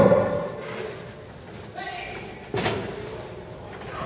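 An amplified word fades out in a large hall's echo, then faint voices and a single sharp thump just under three seconds in.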